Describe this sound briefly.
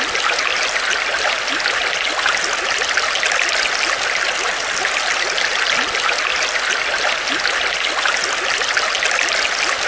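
Aquarium water bubbling and trickling steadily, a dense fizz of small air bubbles rising and breaking at the surface.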